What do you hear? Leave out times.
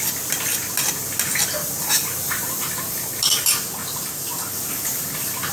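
Scattered clinks and taps of a steel spoon against a ceramic bowl and a steel bowl as beaten egg white is tipped and scraped from one into the other.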